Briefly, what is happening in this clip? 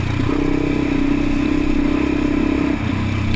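Dirt bike engine running along a rough dirt trail.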